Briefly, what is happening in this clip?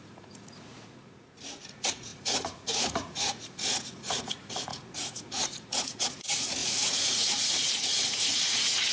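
A whisk working granulated and brown sugar into melted butter in a glass bowl, with gritty scraping.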